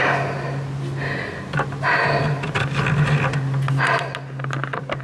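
Heavy breathing from someone hauling herself up steep steel stairs: about four hard breaths, then a quick run of sharp clicks and taps of hands and shoes on the metal steps near the end.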